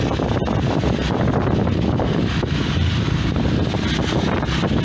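Wind buffeting the microphone on a moving motorcycle, a steady low rumble with the motorcycle's running and road noise underneath.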